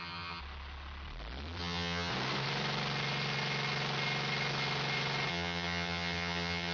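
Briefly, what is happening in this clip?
2001 International DT466E inline-six turbo diesel engine idling steadily.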